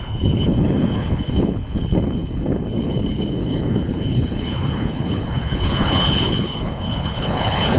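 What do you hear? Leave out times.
F-4 Phantom II jet fighter making a pass.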